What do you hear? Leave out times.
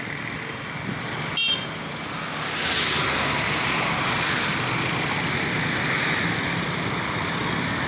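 Road traffic noise: cars, vans and motorbikes running past.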